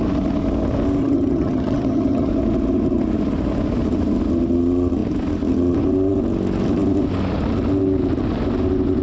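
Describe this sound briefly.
Midget race car's engine heard from on board, running loud and steady as the car drives a dirt oval, its revs rising and falling with the throttle.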